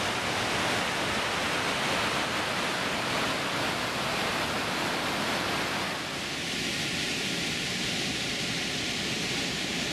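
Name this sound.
waterfall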